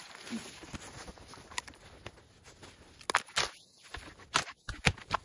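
Snow crunching and scraping as it is scooped and packed with a plastic tote lid: irregular faint crunches, with a few louder ones in the second half.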